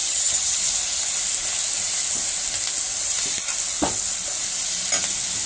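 Onion, carrot, peas and capsicum sizzling as they fry in oil in a kadai, stirred with a steel spoon that scrapes and clicks against the pan now and then. The sound drops out for an instant near the end.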